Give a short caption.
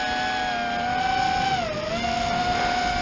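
FPV racing quadcopter's brushless motors and propellers whining at a steady high pitch, heard from the onboard camera with air rushing past.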